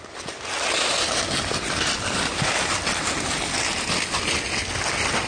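Dry fallen leaves crunching and rustling underfoot as feet tramp through deep leaf litter. The sound starts about half a second in and continues as a dense run of crackling rustles.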